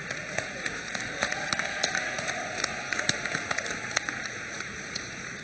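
Audience applauding.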